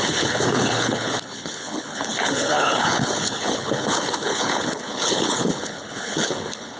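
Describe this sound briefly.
Rustling and crackling of packing peanuts in a cardboard shipping box as hands dig through them for the next beer, with scattered small clicks and knocks.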